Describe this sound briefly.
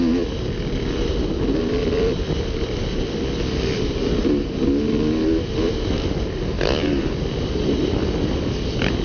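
2002 Honda CR250R two-stroke dirt bike engine heard from onboard while it is ridden, revving up and falling off again and again as the throttle is worked through the corners and straights, with scattered knocks from the ride.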